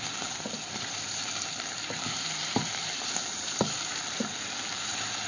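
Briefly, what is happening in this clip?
Marinated pork strips frying in oil in a 2-litre marble-coated electric multi-purpose pot: a steady sizzling hiss with frequent small clicks and pops, while a wooden spatula turns the pieces.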